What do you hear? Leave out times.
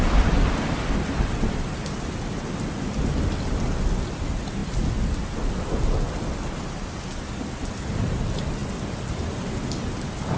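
Steady rain.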